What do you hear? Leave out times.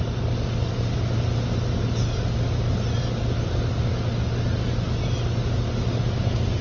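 Outdoor yard ambience.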